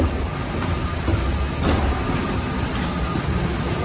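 Steady low rumble with hiss inside an airport jet bridge at a parked airliner, with a single knock about two seconds in.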